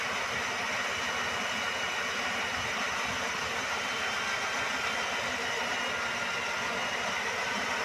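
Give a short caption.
Rig-mounted electric diamond core drill running as its water-fed core bit cuts into a concrete slab, its motor giving a steady whine.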